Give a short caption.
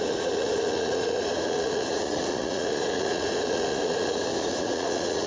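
Steady rushing hiss of a heating tool running continuously as it heats an intumescent pad, with a faint steady high whine above the rush.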